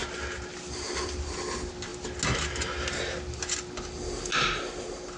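A couple of short clicks and clacks as a wheel speed sensor cord is worked loose from its clips on the front suspension, the louder one near the end, over a faint steady hum.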